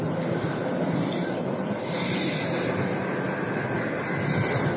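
Crickets chirring steadily in a high, continuous trill.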